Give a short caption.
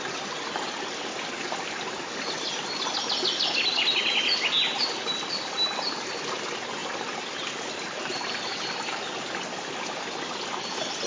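Nature ambience of running water, a steady even rush.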